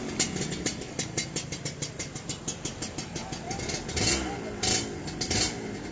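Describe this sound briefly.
Suzuki RGV Sport 120 two-stroke single-cylinder engine idling with a steady pulsing beat through its exhaust.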